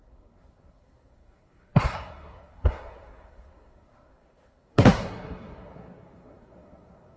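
Aerial firework shells bursting: three loud booms, the first about one and a half seconds in, a second one a second later, and the loudest about four and a half seconds in, each trailing off in a long echo.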